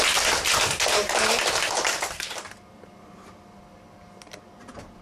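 Children applauding with many quick, overlapping claps that stop abruptly a little under three seconds in. A quiet room follows, with a faint steady hum and a few soft clicks.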